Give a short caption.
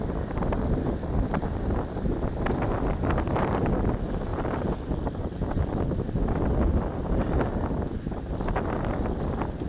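Road bike riding at speed on tarmac: steady wind buffeting on a bike-mounted camera's microphone, with road rumble and frequent short rattles and jolts from bumps in the surface.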